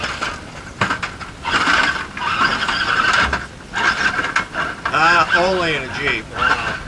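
Radio-controlled rock crawler's electric motor and gears whining in stop-start bursts as it climbs over granite, with a sharp knock of the chassis on rock near the middle.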